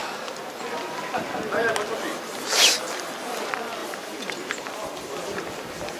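Indistinct chatter of people talking at a distance, with a short hiss about three seconds in.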